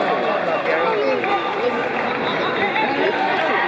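Football stadium crowd chatter: several voices talking and calling out at once, none clearly heard.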